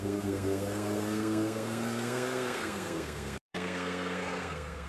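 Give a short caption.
Off-road 4x4 engines revving up and down hard as the vehicles plough through deep water and mud, with water splashing: first a Lada Niva.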